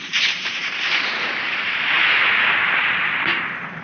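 The rolling echo of a precision rifle shot fired a moment earlier, a long hiss-like rumble that swells and fades over about three and a half seconds. A faint sharp tap comes near the end.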